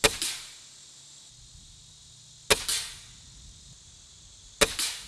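Gamo Wildcat Whisper .177 air rifle fired three times, each shot a sharp crack that dies away quickly. About two to two and a half seconds pass between shots. These are its first shots through a newly mounted scope.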